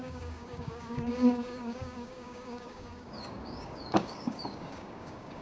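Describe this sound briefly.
Honeybees buzzing around a hive that a brown bear is raiding.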